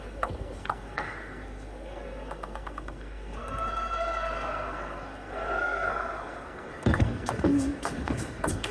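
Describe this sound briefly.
A table tennis ball bounced several times on the table before a serve, as a run of sharp separate clicks.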